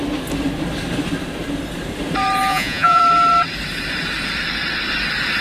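Freight train of tank cars rolling through a grade crossing, a steady rumble of wheels on rail that drops away suddenly near the end as the last car clears. A horn sounds twice in short two-note blasts about two and a half and three seconds in.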